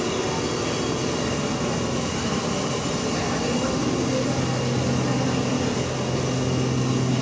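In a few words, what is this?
mechanical hum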